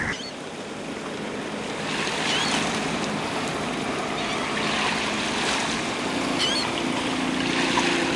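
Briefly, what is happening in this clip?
Waterfront ambience: wind on the microphone and water lapping, with the low hum of a passing boat's motor and a few short high chirps.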